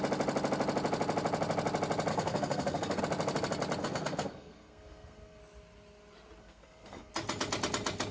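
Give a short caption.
Hydraulic breaker hammer on a Menzi Muck M545x walking excavator pounding concrete in rapid, rhythmic blows, in three long spells. Between the spells the hammer stops and only the excavator's quieter running is heard.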